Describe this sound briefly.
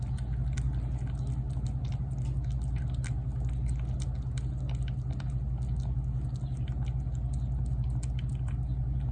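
Feral tabby cat eating wet pâté cat food from a plate: a steady run of small, wet chewing clicks and smacks.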